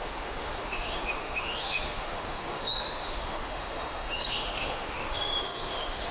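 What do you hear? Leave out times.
Shallow rocky stream running steadily, with small birds chirping now and then throughout.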